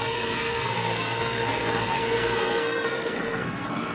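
New Holland tractor's diesel engine running steadily under load as it pulls a laser land leveller through dry soil.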